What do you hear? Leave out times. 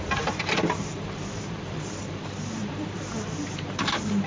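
Dry firewood branches knocking together as they are stacked inside a clay bread oven.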